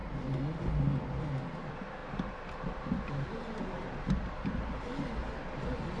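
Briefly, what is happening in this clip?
Scattered clicks and knocks of a flux-core welding-wire spool and its wire being handled in a MIG welder's wire-feed compartment as the wire is drawn back out of the drive rolls, over a steady low hum.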